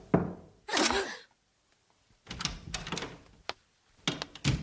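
A door being opened, with several knocks and thuds and a scraping stretch in the middle, then a few sharp footstep-like clicks near the end.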